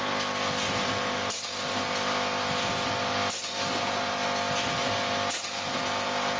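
HMK1600 edge-spout doypack packaging machine running: a steady mechanical hum, with a short, sharp burst of noise about every two seconds as it cycles.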